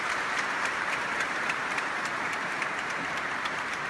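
A crowd applauding in a large church: steady, dense clapping that eases off slightly near the end.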